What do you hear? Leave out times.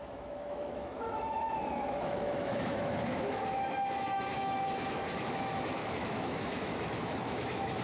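An express train hauled by a WAP-7 electric locomotive runs through a station at speed.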